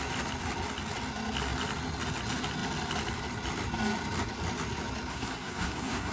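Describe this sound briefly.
Came-TV 7500 three-axis gimbal's brushless motors buzzing steadily with a dense set of even tones.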